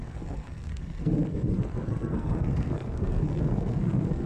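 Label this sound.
thunderstorm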